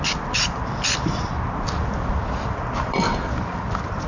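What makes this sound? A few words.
spray paint can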